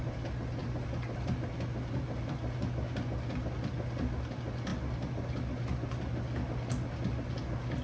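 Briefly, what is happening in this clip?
Kenmore Ultra Fabric Care top-load washing machine running with a KitchenAid Dual Action Agitator fitted: a steady low motor hum under an even mechanical wash noise, with light clicks scattered throughout.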